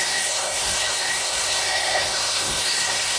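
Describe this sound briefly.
Handheld electric die grinder running steadily with a burr inside a motorcycle carburetor's bore, grinding the metal to open up the carburetor's throat. It gives a steady high whine over a constant grinding rasp.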